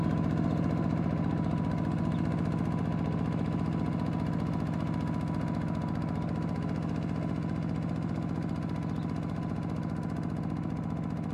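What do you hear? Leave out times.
Two-wheel walking tractor's single-cylinder diesel engine running steadily while ploughing a flooded rice paddy. It fades slowly.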